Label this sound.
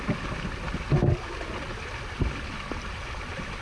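stream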